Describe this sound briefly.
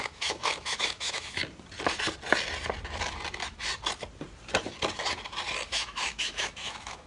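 Small scissors snipping through stiff paper in a quick, irregular run of short cuts, working around a round eye hole.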